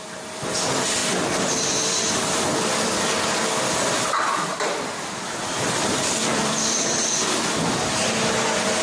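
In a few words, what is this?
injection moulding machine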